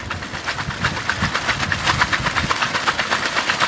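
Wood fire crackling with dense, rapid, irregular pops under a whole snakehead fish roasting on a stick over the flames.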